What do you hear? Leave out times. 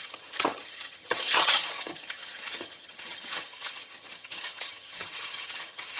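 Plastic bubble wrap crinkling and rustling as it is handled and cut open with scissors.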